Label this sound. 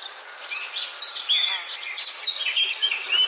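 dog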